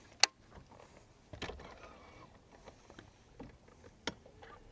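Handling noise of a baitcasting rod and reel in a boat: a loud sharp click about half a second in, a heavier knock a little after a second and a half, and another sharp click near the end, with smaller ticks between over faint water lapping at the hull.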